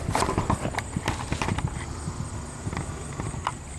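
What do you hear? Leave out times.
A horse's hoofbeats on turf.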